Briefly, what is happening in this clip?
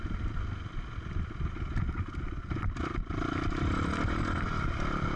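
Yamaha 426 dirt bike's four-stroke single-cylinder engine running under a working throttle, its pitch rising and falling, with a few sharp clattering knocks from the bike over bumps.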